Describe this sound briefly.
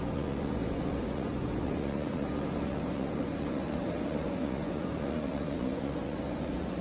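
JCB backhoe loader's diesel engine running steadily with a constant drone while the backhoe arm digs out a ditch.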